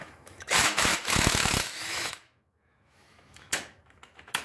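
Cordless power tool on a socket extension running in one burst of about a second and a half, spinning a nut off. A few light clicks follow near the end.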